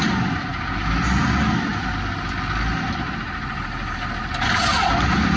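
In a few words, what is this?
garbage truck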